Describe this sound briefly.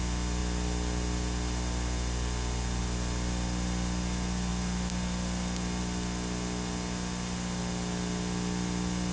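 Steady electrical mains hum with its harmonics over a layer of hiss.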